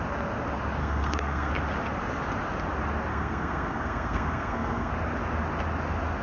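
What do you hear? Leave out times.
Steady low mechanical rumble of a rail yard.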